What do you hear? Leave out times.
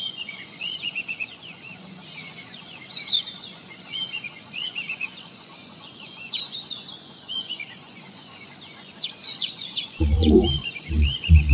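Small birds chirping and trilling over quiet outdoor ambience.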